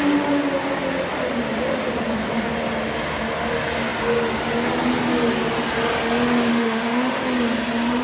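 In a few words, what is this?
tractor engine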